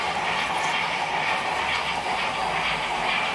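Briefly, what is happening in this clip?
H0-scale model BR 44 steam locomotives running under sound, their decoders giving a steady steam chuffing and hiss, mixed with the rolling rattle of model freight wagons on the track.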